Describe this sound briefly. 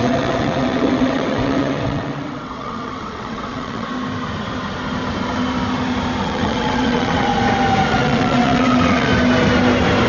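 DB class 146 electric locomotive pulling double-deck coaches away.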